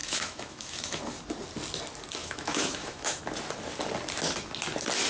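Plastic packing tape crinkling and tearing as the cardboard flap of a shipping box is pulled open by hand. It comes as a series of short rustling rips, the loudest about five seconds in.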